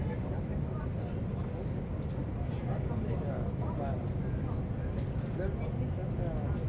Departure to Heist-aan-Zee Lane 12 Gent Sint-Pieters - mens trein
ZOOM H2 recorded with 4 mics to 2 channels